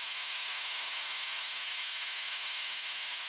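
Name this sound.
shovel in sand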